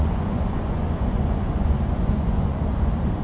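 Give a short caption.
Scania truck's diesel engine and road noise heard inside the cab, a steady low rumble.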